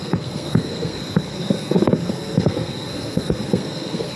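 Fireworks going off in a rapid, irregular string of sharp bangs, several a second. A steady high chirring of insects runs underneath.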